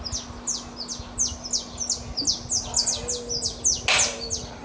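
Small bird chirping rapidly, a quick run of high notes that each sweep downward, several a second. About four seconds in, a short burst of noise cuts across it.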